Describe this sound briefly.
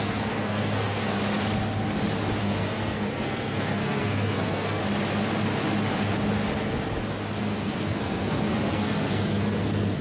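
Twin outboard motors running steadily, a low even hum under the rush of wake water.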